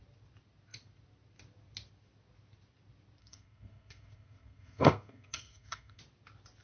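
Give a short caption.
Small tools and a metal padlock being handled.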